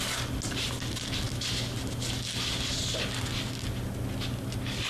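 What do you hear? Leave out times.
Crepe paper rustling and crinkling faintly as hands press and fold strips of it onto foam board, in short scattered rustles.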